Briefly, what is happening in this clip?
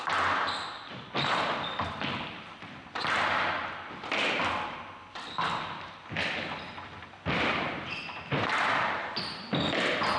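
Squash rally.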